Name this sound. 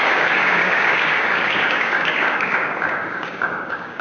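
applause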